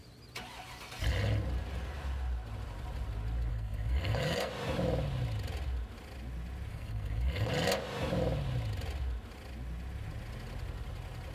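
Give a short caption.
Mercedes SL500 V8 exhaust with the resonators replaced by a straight pipe and the stock mufflers kept.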